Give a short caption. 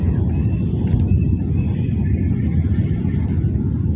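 Mangrove riverbank ambience: a steady high-pitched insect drone over a low rumble.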